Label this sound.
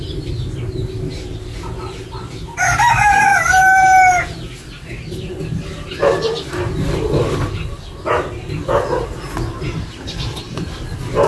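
rooster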